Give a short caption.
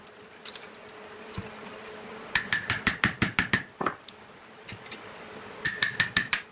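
Quick runs of light taps from a wooden mallet striking a chisel against a cured epoxy-and-coloured-pencil block to break away its foil mould.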